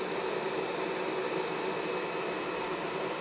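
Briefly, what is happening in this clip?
EF65 electric locomotive standing with its cooling blowers running: a steady fan-like whir with a constant humming tone.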